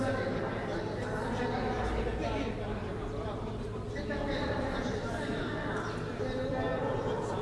St. Catherine of Alexandria, Żejtun, Malta - at the church's door
at the door of the Parish Church dedicated to St Catherine of Alexandria
Misraħ ir-Repubblika, Żejtun. Sound from inside and outside the church, during a street procession.
(SD702, DPA4060)